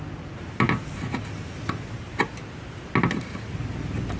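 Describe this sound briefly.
A few light, sharp clicks and taps, four in all and spread apart, from hands and a soldering iron working a fan connector on a PS5 circuit board, over a faint steady low hum.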